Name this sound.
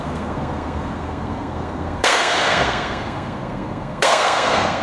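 skateboard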